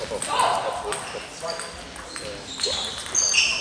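Celluloid-type table tennis balls clicking off bats and tables, sharp short ticks at irregular intervals, with voices in the hall; the loudest voice comes about half a second in.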